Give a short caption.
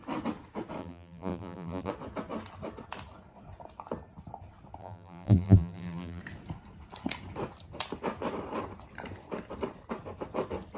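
Dogs eating dry kibble from bowls: irregular crunching and chewing with the bowl knocking.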